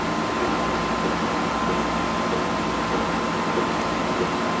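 Steady machine hum and whir with a thin, constant high whine, as from a fan or motor-driven appliance running.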